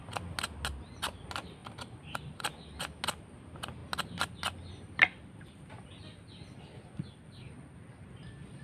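A quick, irregular run of sharp metallic clicks, about three a second, as steel scissors work at the joint where the sickle's tang has been burned into its handle. The clicks stop a little past the middle, after one louder click, leaving faint outdoor background.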